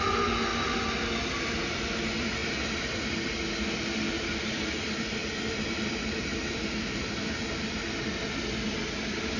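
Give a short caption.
Class 159 EuroDual locomotive passing close with a block train of Faccns hopper wagons.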